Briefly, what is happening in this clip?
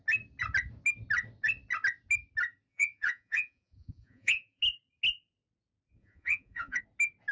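Yellow-vented bulbul (trucukan) singing.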